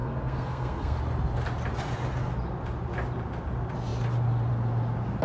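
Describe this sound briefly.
A steady low mechanical hum, like an engine running, under scattered light knocks of lumber as wooden roof trusses are handled.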